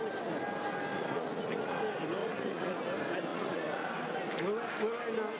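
Many voices talking and calling over one another, with a few sharp hits from about four and a half seconds in.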